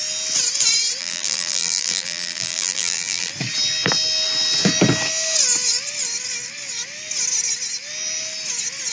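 A small electric motor running, its pitch wavering up and down over and over, with two sharp clicks about three and a half and four and a half seconds in.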